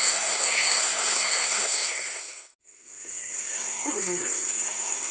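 Tropical riverside ambience: a steady high insect drone with a short falling chirp repeating about every 0.7 s. It cuts off suddenly about halfway through, and another steady insect drone follows, with scattered birdlike calls.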